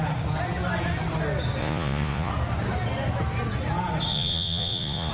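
Crowd voices chattering and calling with a volleyball thudding as it is hit and bounced. About four seconds in, a single steady high whistle blast lasts about a second and a half: a referee's whistle.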